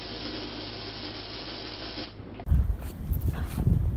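Dog growling in one long, even snarl through bared teeth, which stops about two and a half seconds in. After that come low rumbling and a few soft thumps.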